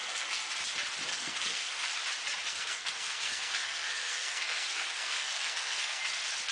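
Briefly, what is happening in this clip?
Torrential wind-driven rain from a severe thunderstorm, a loud, dense, steady hiss.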